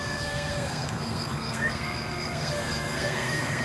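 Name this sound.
model airplane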